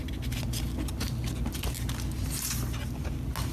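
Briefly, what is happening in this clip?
Handling of a plastic Blu-ray case and its paper cover sleeve: a soft rustle of the sleeve.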